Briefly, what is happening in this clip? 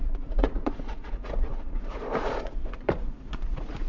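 A cardboard LEGO set box being opened and handled: small taps and scrapes of the box, and rustling as the paper instruction booklet is pulled out.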